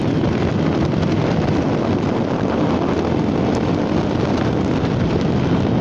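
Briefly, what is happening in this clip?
Zipco KPR 200 motorcycle being ridden at low speed, its engine running steadily under road and wind noise.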